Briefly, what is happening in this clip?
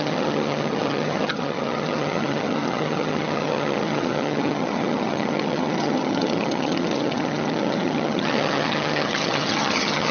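Heavy rain falling steadily, with scattered sharp clicks of drops striking nearby.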